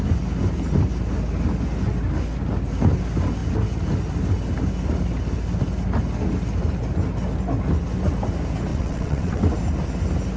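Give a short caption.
Jaw crusher running under load: a steady low machine drone with a dense, continuous clatter of rock cracking and knocking in the jaws.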